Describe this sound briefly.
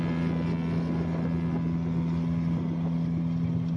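Motorcycle ride.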